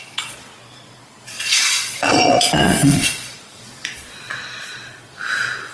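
A stainless steel drinking tumbler with a straw lid being handled, with clinks and knocks. A cluster of loud knocks a little over two seconds in rings briefly, as the tumbler is set down on a hard surface.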